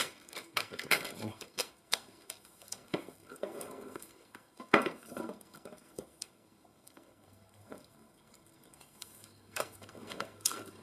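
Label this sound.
power supply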